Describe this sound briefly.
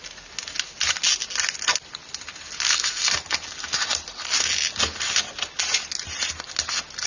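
Scissors snipping through a sheet of foam-bead slime (floam): dense, irregular crackling and crunching as the blades cut through the packed beads, with many sharp clicks.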